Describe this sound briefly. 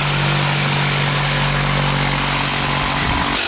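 Corded jigsaw running steadily as its blade saws through a plywood board.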